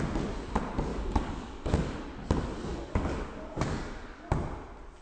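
Gloved punches thudding into a hand-held padded strike shield: about ten blows in quick series, roughly two a second, ending about a second before the end.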